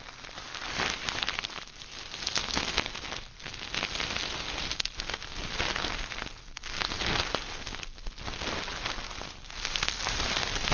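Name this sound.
microphone scratching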